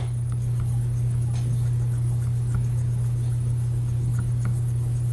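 Steady low hum, with faint scattered light clicks and scrapes from a small hand tool working on a harmonica reed plate during reed embossing.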